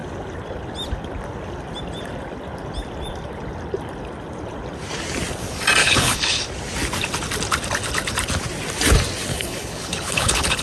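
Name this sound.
river water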